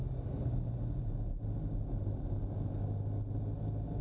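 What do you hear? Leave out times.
A road vehicle's engine running while driving.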